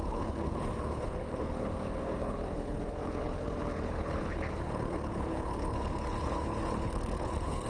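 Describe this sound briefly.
Go-kart engine running hard at close range, its pitch rising and falling with the throttle.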